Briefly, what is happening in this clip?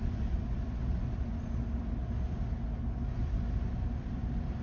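Steady low rumble of a car's road and engine noise, heard from inside the cabin of a moving car.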